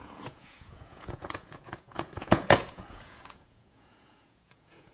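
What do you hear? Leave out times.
An X-Acto craft knife slicing through packing tape along the seams of a cardboard box, heard as a run of short scratching cuts.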